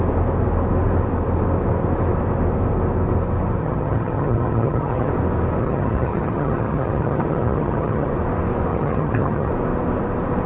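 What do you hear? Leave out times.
Box truck's engine and road noise in the cab as it drives slowly, a steady low rumble.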